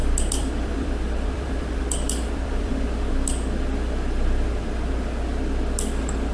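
Computer mouse clicking: a quick run of three or four clicks at the start, a pair about one and a half seconds in, then single clicks later, over a faint low steady hum.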